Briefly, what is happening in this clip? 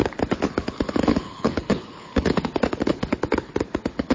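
Ground-launched fireworks going off in rapid succession: a continuous string of sharp bangs and crackles.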